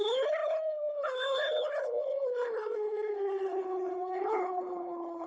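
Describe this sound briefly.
Gray wolves howling in chorus: several long, overlapping howls at different pitches.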